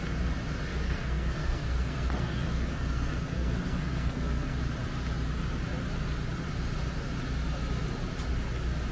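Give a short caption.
Outdoor street ambience: people talking and a steady low hum.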